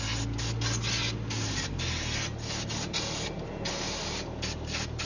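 Aerosol brake cleaner sprayed onto a rear wheel hub in a series of hissing bursts, some short and some longer, to clean it down after drilling.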